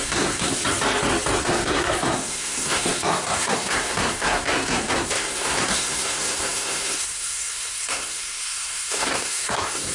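Fries deep-frying in hot oil: a dense run of sizzling crackles that thins about halfway through to a soft sizzle with a few separate pops.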